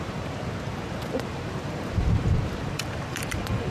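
A sickle blade cutting strips off a crisp white radish. There is one sharp crack about one and a half seconds in, then a quick run of four sharp cracks near the end, over a steady outdoor hiss.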